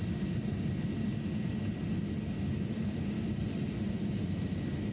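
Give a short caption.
Airliner cabin noise during the climb after takeoff: the steady, loud roar of the jet engines and rushing air.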